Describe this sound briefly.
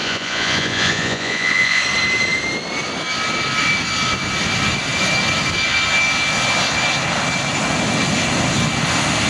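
Airbus A319's twin jet engines spooling up for takeoff.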